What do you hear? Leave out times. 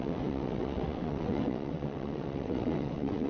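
JR East 209 series 3100 electric commuter train starting away from a station platform: a steady rumble with a few low knocks from the wheels as it gathers way.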